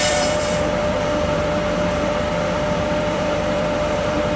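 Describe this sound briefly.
Bandsaw running and cutting a thin round of wood.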